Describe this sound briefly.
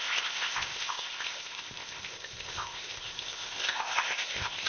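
Hot oil sizzling around a thick beef rump steak deep-frying in a wide steel talandara pan, with scattered pops.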